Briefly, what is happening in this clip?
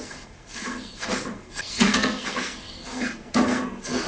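A metal spatula scraping and stirring dry roasted semolina with nuts and powdered sugar around a steel pan, in repeated irregular strokes.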